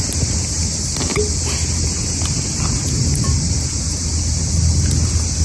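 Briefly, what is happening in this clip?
A steady, high-pitched chorus of insects.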